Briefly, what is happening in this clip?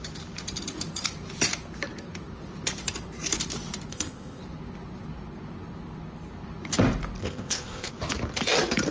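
A cardboard box being handled and measured with a metal tape measure on a wooden table: scattered small clicks, taps and scrapes.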